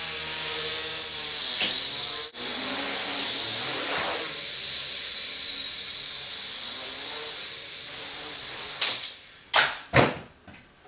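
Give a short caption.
Blade MQX micro quadcopter's four small motors and geared propellers whining in flight, the pitch rising and falling with throttle.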